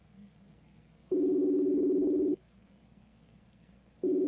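Ringback tone of an outgoing mobile phone call: a steady two-note buzz lasting about a second and a quarter, heard about a second in and again near the end, with the line ringing unanswered.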